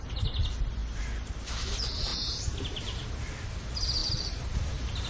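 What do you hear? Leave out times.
Small birds chirping and twittering over a steady low rumble of wind on the microphone.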